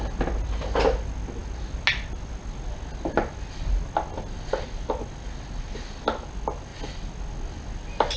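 About a dozen light clicks and taps at irregular spacing, from hands and a screwdriver working the screws and plastic panels of a scooter's handlebar fairing.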